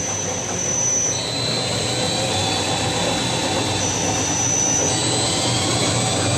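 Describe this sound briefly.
Centrum Force rug centrifuge spinning a soaking-wet rug to extract its water: a steady whir with high whining tones, slowly getting louder.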